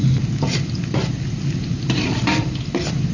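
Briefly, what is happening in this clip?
Tomatoes scraped on a metal grater over a metal bowl.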